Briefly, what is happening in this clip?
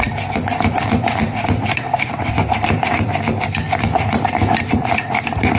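Metal spoon beating instant coffee, sugar and a little water against the inside of a glass mug by hand: rapid, continuous scraping and clinking of the spoon on the glass. The mix is being whipped until it turns light brown and creamy.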